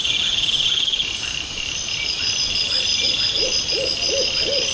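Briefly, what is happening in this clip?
A steady night chorus of crickets and other insects.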